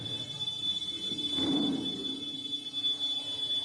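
Public-address microphone feedback: a steady high-pitched squeal held throughout. A louder rustling thump comes about halfway through as the microphone is approached and handled.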